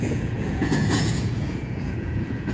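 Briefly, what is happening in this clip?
Double-stack intermodal freight train rolling past: a steady rumble of steel wheels on the rails.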